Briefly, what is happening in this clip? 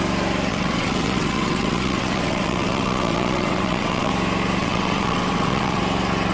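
Predator 8750 inverter generator's engine being started cold on choke.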